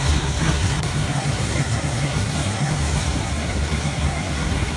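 Fire engine running steadily with its water pump engaged, a constant low hum, under the hiss of water spraying from the booster-line nozzle onto concrete.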